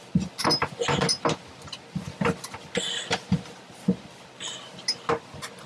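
Paper towel wiping and rubbing on an acrylic tub and its metal fixtures, with scattered small clicks and knocks and a couple of brief scrubbing sounds.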